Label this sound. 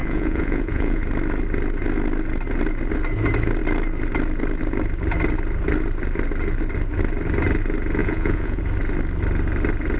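aircraft engine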